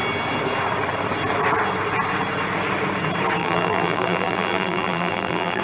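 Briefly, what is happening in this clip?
Alouette III helicopter flying low overhead with a water bucket slung beneath it: steady rotor and engine noise with a high, even turbine whine from its Turbomeca Artouste turboshaft.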